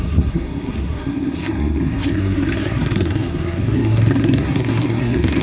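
A motor vehicle's engine running nearby, with a low rumble that grows louder from about one and a half seconds in. There is a single sharp knock just under half a second in.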